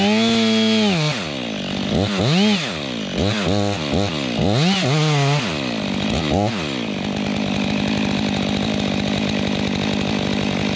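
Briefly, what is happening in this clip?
STIHL MS 500i fuel-injected two-stroke chainsaw cutting into a tree trunk at full throttle.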